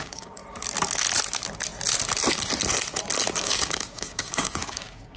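Foil booster pack wrapper being torn open and crinkled in the hands: a dense crackling of thin plastic foil that starts about half a second in and dies down near the end.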